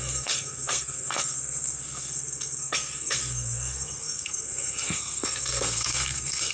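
Steady high-pitched drone of insects such as crickets, with a run of sharp clicks and crackles over it, several a second at first and then scattered, the loudest a little past five and a half seconds in.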